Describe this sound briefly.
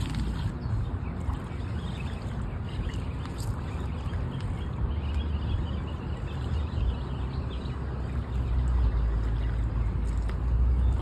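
Wind buffeting the microphone outdoors.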